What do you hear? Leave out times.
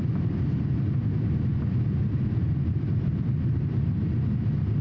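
Steady cabin noise inside a Boeing 787-8 climbing after takeoff: an even, deep rumble of the jet engines and rushing air that holds unchanged throughout.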